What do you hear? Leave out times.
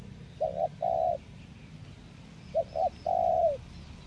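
Spotted dove (tekukur) cooing over and over in short phrases of two or three notes, with brief pauses between phrases. Faint chirps of small birds sound behind it.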